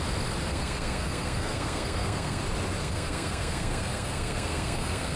桃米巷, 埔里鎮桃米里, Nantou County - Walking in a small way
Walking in a small way, Frog chirping, Insect sounds, Stream